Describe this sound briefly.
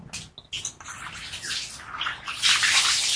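Fingers kneading and mixing rice with radish curry in a steel bowl.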